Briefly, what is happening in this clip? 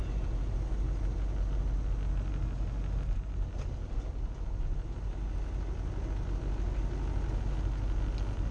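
Steady drone inside the cab of a 2015 Kenworth T680 semi truck driving at road speed: the truck's engine and road noise, heaviest in the low range.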